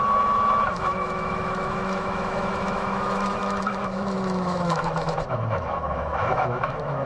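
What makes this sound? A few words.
car engine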